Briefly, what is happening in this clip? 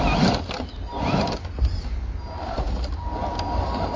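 Radio-controlled scale crawler's small electric motor and gear drivetrain whining as it drives in short runs, stopping and starting.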